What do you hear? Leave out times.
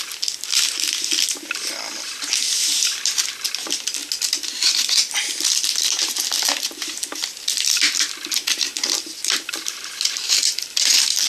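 Clear plastic wrap and tape on a cardboard parcel crinkling and crackling as it is slit with a utility knife and handled by hand. The crackles come fast and irregular.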